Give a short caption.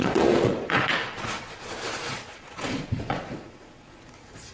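Knocks and clattering handling noises of objects on a wooden workbench.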